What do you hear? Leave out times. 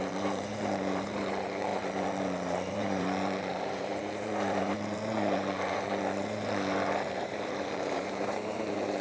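Small petrol engine running at varying revs.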